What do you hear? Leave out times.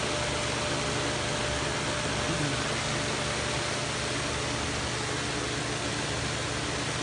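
Electric fan mounted in an attic hatch as a whole-house fan, running steadily: an even rush of air over a low, steady motor hum.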